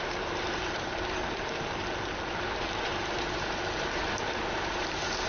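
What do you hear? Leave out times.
Takoyaki sizzling in a small frying pan over a gas-canister camp stove turned down to its lowest flame, a steady even hiss.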